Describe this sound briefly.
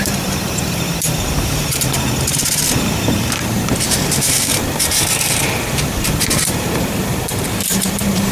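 Climbing gear handled on the move: scattered sharp metallic clicks and jangles.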